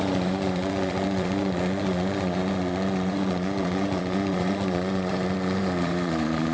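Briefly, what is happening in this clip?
Diesel engine of a pulling-modified Cub Cadet garden tractor running hard under load as it tows a weight-transfer sled, its note steady with a slight waver.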